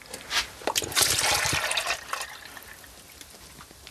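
Transformer mineral oil pouring out of a brass tank into a plastic bucket: a few small knocks, then a gush about a second in that dies down to a quieter trickle.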